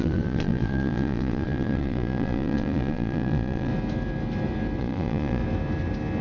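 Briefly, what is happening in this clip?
Airbus A320 jet engines and airframe heard from inside the cabin during the takeoff roll: a loud, steady rush and rumble.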